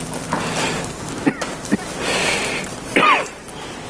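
Room tone of a working cath lab: a steady hiss with a few brief, faint sounds, among them a short falling tone about three seconds in.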